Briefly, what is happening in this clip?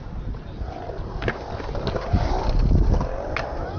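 Skateboard wheels rolling and carving on the concrete of a skatepark bowl.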